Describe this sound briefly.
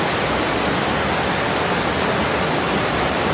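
Water pouring over a concrete weir into churning whitewater: a steady, even rush.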